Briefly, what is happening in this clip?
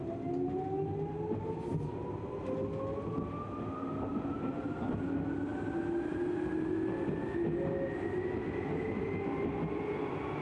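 Tokyu 8500 series electric train accelerating away from a station, heard from inside the car.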